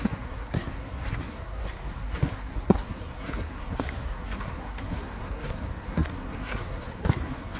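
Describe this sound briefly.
Footsteps of a walker on a packed dirt trail at a steady walking pace, a run of irregular soft knocks, over a steady low rumble.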